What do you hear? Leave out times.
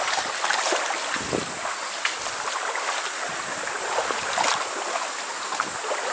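Shallow stream running over rocks, with scattered footsteps and brushing knocks as someone walks along the bank.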